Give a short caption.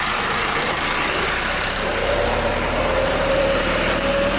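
Tractor engine running while it clears a track.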